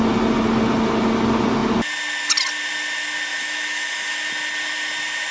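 Steady electrical hum of a Renogy inverter charger powering an air fryer. About one and a half seconds in, the hum cuts out abruptly as the inverter shuts off on hitting its 12-volt low-battery cutoff, and a faint click follows. A quieter hum with a faint whine remains after it.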